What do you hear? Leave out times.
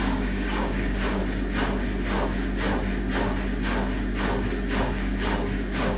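Washing machine running with pop-it toys in the drum.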